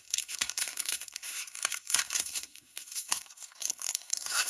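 Paper crinkling and rustling as a stack of glossy photographic prints and their packaging are handled, with many quick irregular crackles.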